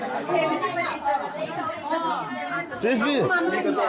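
Chatter of several voices talking over one another, with one voice louder about three seconds in.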